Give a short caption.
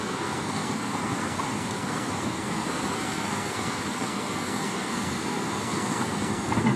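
Steady rushing of surf breaking and washing up a stony beach.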